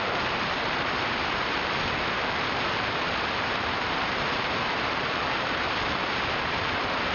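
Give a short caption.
Steady rush of airflow over the onboard GoPro's microphone on a Hobbyking Bixler RC model plane in flight: an even, loud hiss with no distinct motor tone.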